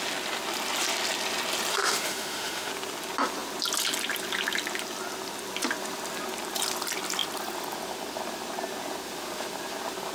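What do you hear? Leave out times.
Water being poured into a rice cooker pot of rice and split peas, a steady watery sound over a faint hum.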